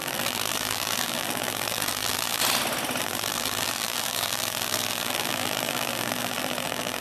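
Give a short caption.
Suffolk Colt lawnmower's small single-cylinder petrol engine running steadily with a fast, even beat, running really nice after its restoration.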